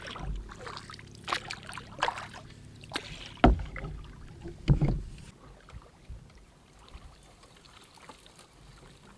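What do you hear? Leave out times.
Small boat being paddled through flooded brush.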